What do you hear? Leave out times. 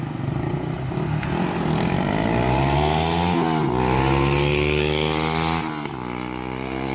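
Motorcycles riding past one after another, engines revving, their pitch rising and falling as each goes by. The sound cuts out abruptly for an instant several times.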